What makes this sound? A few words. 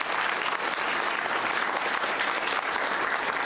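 applause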